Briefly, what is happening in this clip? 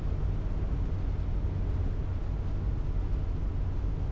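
Steady low rumble inside the cab of a motorhome driving at highway speed: engine, tyre and wind noise.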